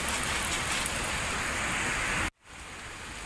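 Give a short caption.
Steady rain hiss with scattered drip ticks.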